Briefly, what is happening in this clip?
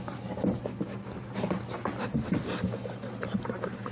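A whelping pit bull licking her newborn puppy, still in its birth sac: irregular wet licking sounds mixed with a few short low noises from the dog.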